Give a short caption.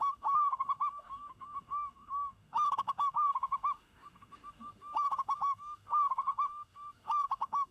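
Zebra dove (local perkutut) cooing.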